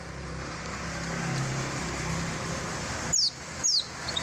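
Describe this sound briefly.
Long-tailed shrike (cendet) calling as a lure for wild shrikes.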